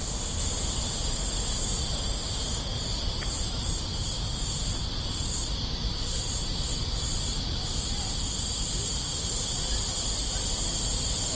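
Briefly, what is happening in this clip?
Steady shrill chorus of cicadas.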